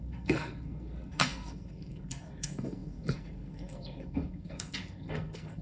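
Two people eating pho: a series of short slurps of noodles and broth, mixed with metal spoons and forks clinking against ceramic bowls.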